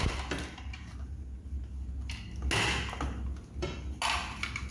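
A few short, sharp clicks and taps, the loudest about two and a half seconds in and several more near the end, over a low steady hum.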